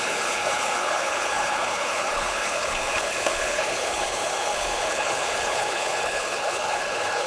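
Small cooling fan running steadily inside a laser projector, blowing over the laser driver's heatsink: an even whirring hiss with a faint steady whine on top.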